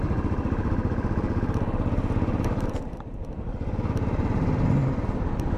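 Motorcycle engine running steadily, a fast low pulsing under a hiss of road and wind noise.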